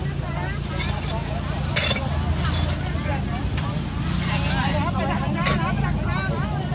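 Vehicle engine running with a low, steady hum, heard from inside the cab, under the chatter of a crowd walking alongside. A sharp click stands out about one and a half seconds in, and another about five and a half seconds in.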